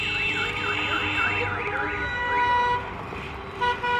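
A siren-style warbling horn sweeping up and down about three times a second, then car horns sounding steady blasts, with a short toot about three and a half seconds in followed by a long held blast.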